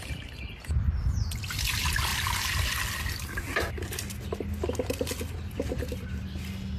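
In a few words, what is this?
pouring liquid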